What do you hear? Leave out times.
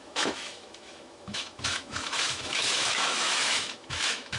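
Raw flour-tortilla dough sheets handled on paper.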